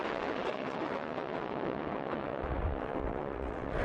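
Loud, steady jet roar from the twin General Electric F404 turbofans of a low-passing F/A-18D Hornet, its hiss easing as the jet moves past. Near the end the sound changes suddenly to a deeper rumble.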